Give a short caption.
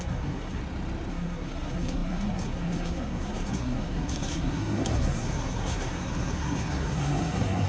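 Isuzu KB300's 3.0-litre turbo-diesel engine and stock exhaust, picked up from underneath the pickup as it drives.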